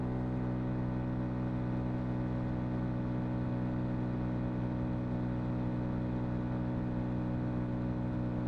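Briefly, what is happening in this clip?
Honda Grom's 125cc single-cylinder engine running under way at a steady speed, its pitch holding constant throughout.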